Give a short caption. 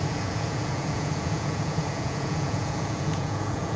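Steady low hum inside a stationary car's cabin, with the engine idling and the air conditioning running.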